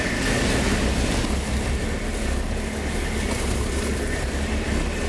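Vehicle driving along a rough dirt road, heard from inside the cabin: a steady low rumble of engine and tyres with small knocks from the bumps.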